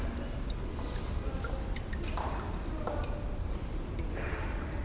Saint-Josse-ten-Noode, Belgium - A dripping tap
At the end of the big glasshouse, just above one of the nice indoors pools, there is a dripping tap. So nice to listen to a tiny sound in this place full of massive sounds. Recorded just with EDIROL R-09.